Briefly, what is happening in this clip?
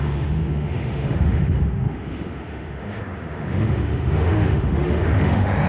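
Motocross dirt bike engines racing on the track, revving up and down through the gears.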